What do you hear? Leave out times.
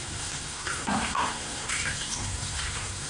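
Breadcrumb-coated bread rolls deep-frying in hot oil in a pan, the oil bubbling and sizzling steadily, with several sharp clicks and scrapes of a slotted spatula against the pan as the rolls are turned.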